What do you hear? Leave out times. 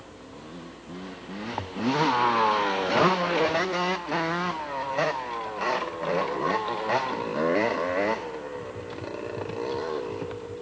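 Yamaha YZ250 two-stroke dirt bike engine revving hard, its pitch swinging up and down quickly as the throttle is worked. It comes in two loud stretches.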